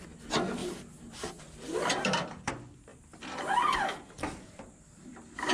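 Rubber hydraulic hose being pulled hand over hand through a bucket truck boom, squeaking and rubbing against the boom with each pull, about every second or two.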